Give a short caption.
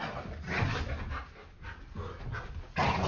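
Two dogs play-wrestling.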